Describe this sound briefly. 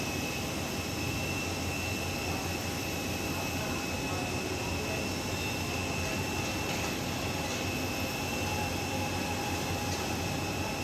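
Jet airliner standing at the gate with a steady, unchanging high whine over a low rumble.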